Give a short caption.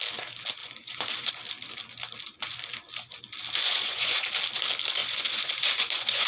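Plastic bags crinkling and rustling as they are handled and opened.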